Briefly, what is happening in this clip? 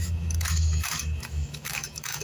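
Knife blade scraping along a tilapia's backbone and ribs and ticking on a plastic cutting board as a fillet is cut free, in many short scratchy strokes over a low hum.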